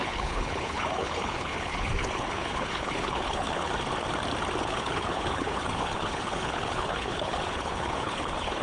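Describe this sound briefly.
Shallow river water flowing and gurgling steadily close to the microphone, with small irregular gurgles and light splashes throughout.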